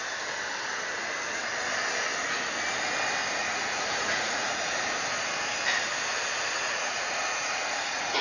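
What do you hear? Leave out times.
Ryobi cordless hand blower running steadily, a rush of air with a faint whine, blowing over a freshly wiped, primed tube frame to dry off wax and grease remover before painting.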